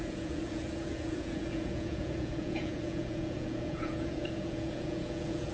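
Steady low mechanical hum with a constant tone over a low rumble, with a couple of faint ticks in the middle.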